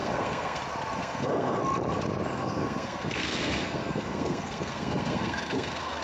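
Distant Dodge Charger R/T 5.7-litre Hemi V8 engines running, mixed with wind noise on the microphone. The sound swells about one and a half seconds in, and a brief hiss comes a little after three seconds.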